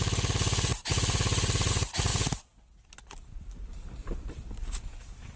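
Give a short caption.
Airsoft gun firing on full auto close by.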